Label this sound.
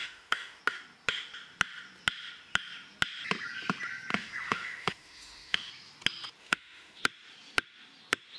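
hammering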